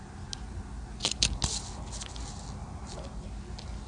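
Light clicks and taps of a small ceramic ramekin against a glass bowl as garlic powder is tipped out of it: a quick cluster of sharp clicks about a second in, then a few fainter taps.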